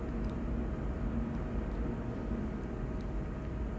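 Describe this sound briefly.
Steady low rumble and hum of an underground subway station, with no train passing close by.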